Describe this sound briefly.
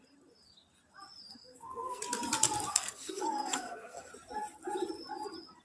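Domestic pigeons cooing over and over in low, rounded coos, with short high chirps from a small bird between them.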